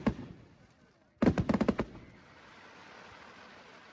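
Aerial fireworks going off: a few quick sharp bangs, then a rapid cluster of bangs about one and a half seconds in, followed by a steady hiss.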